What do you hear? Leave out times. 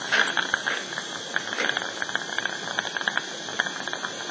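Dental suction running with a steady hiss and high whine, with small irregular rattles and gurgles throughout.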